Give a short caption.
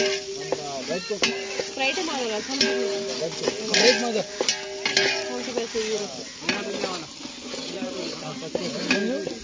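Mutton curry frying and sizzling in a large pot on a wood fire, with a ladle stirring and scraping through it in repeated short strokes.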